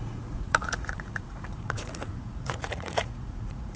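Light clicks and taps of a camping mess kit's cups, pots and utensils being handled and set against each other, a scattered dozen or so in small clusters.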